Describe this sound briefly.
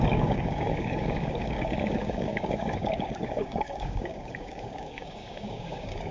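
Scuba diver's breathing heard underwater.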